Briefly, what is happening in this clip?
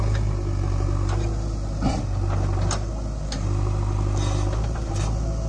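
JCB 3DX Super backhoe loader's diesel engine running steadily while the backhoe digs out a tree stump, with a changing hydraulic whine and scattered sharp knocks and clanks from the bucket and boom.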